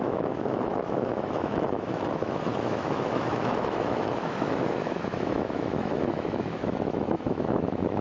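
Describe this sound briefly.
Steady rush of wind over the microphone of a camera mounted on a bicycle's stem during a road descent on the bike.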